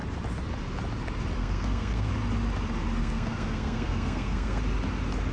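Steady low engine rumble that grows louder about one and a half seconds in, with a low hum standing out briefly soon after.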